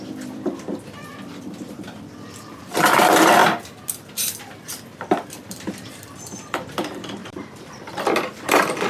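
Bar clamps being handled and tightened on a wooden stool frame: scattered metallic clicks and clinks, with a short loud clatter about three seconds in and two more near the end.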